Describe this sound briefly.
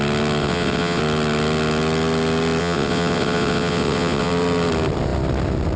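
2004 Honda TRX450R quad's single-cylinder four-stroke engine running hard at high revs.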